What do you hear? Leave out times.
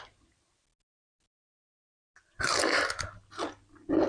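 Close-up chewing and biting of peeled purple sugarcane. A few faint crunches come first.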